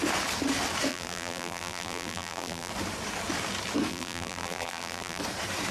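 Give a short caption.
Paper napkin rustling and crinkling as it is rubbed between the hands to wipe the fingers.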